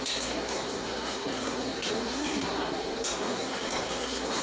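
Wet eating sounds close to the microphone: smacking and sucking on sauce-covered seafood boil, with scattered sharp clicks, the loudest just after the start.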